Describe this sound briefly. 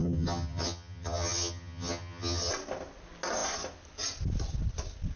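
Metal spatula scraping and stirring dry roasted semolina and gram flour around a metal kadhai in repeated strokes, with a few duller thumps.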